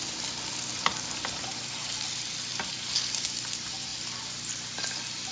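Pork belly frying in hot oil in a skillet: a steady sizzle with a few sharp pops and clicks as metal tongs lift the browned pieces out of the oil.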